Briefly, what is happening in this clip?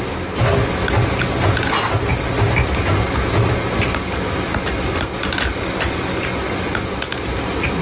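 Hand hammer striking a red-hot iron strip, held in tongs against a pointed stake on a steel anvil, while forging a wiring hook.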